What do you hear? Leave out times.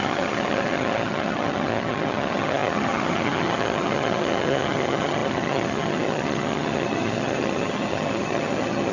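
Steady jet-turbine noise.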